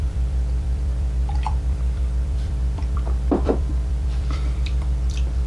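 A short sip from a mug at the start, then a coffee mug set down on a wooden table with a single knock about three seconds in, over a steady low electrical hum.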